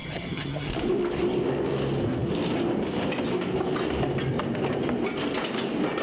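A classroom full of students getting up and leaving: chairs scraping and knocking, bags being picked up and feet shuffling, a dense, continuous clatter of small knocks and scrapes that grows busier about a second in.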